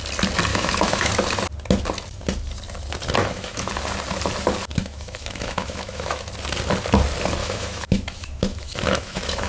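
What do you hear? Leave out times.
Blocks of pink gym chalk crushed and crumbled in bare hands: dense crunching and crackling as the blocks give way, with short pauses between squeezes.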